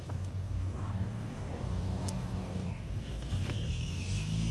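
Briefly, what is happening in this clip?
Engine of a four-wheel-drive vehicle running under load, climbing a steep hill in low-range gear.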